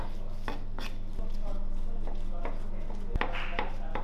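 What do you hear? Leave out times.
Butcher's knife slicing beef on a plastic cutting board: many short taps and clicks of the blade against the board.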